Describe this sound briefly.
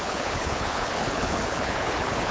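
Ocean surf breaking on a sandy beach.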